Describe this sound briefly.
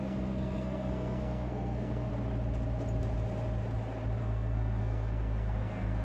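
A car running steadily while driving.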